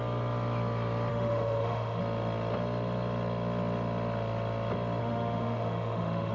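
Small outboard motor running at a steady speed, driving the boat along.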